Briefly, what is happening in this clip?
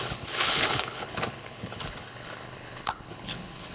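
Handling noise as a cardboard box is eased open to look inside: a few soft knocks.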